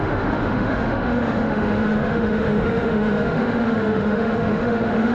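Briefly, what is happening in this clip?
Race boat's high-performance engine running at speed on the water.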